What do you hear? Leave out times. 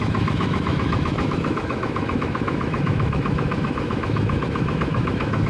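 Single-cylinder diesel engine of a Kubota two-wheel walking tractor running steadily, with a fast, even knocking beat.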